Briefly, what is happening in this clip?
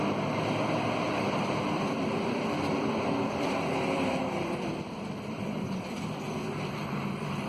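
Inside a Scania K230UB city bus on the move: its Scania DC9 diesel engine and ZF Ecomat automatic gearbox repeatedly climb and drop in pitch through the gears, with the radiator cooling fan howling.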